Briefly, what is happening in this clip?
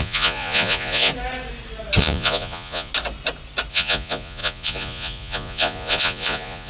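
Irregular sharp clicks of hand tools working the steel mounting bolts of a Tata Ace steering column as they are fitted and tightened.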